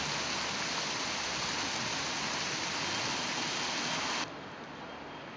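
Steady splashing of a large public fountain's water jets. It cuts off abruptly about four and a half seconds in to a quieter street background with light traffic.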